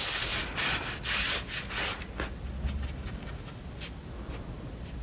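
Paintbrush rubbing over watercolour paper: one longer scrub at the start, then a run of short quick strokes for about two seconds, after which only faint light touches remain.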